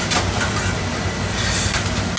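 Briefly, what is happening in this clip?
Several light clinks and knocks of kitchen utensils and a small metal tray being handled and set down on a stainless steel counter.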